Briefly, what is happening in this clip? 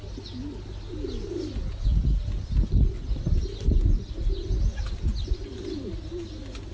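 Several domestic pigeons cooing over and over, their calls overlapping. Faint high chirps and a few bursts of low thumps or wing flutters come in at times.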